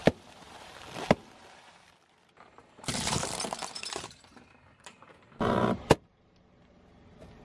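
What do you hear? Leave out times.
Car tyre rolling over and crushing small objects.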